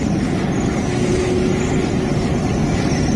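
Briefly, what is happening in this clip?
Steady outdoor background noise that cuts in abruptly after dead silence, with a low rumble and faint high chirping at times.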